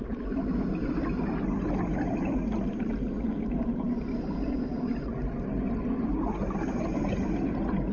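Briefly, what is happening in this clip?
Underwater sound picked up by a submerged microphone: a steady low rumble of moving water with gurgling.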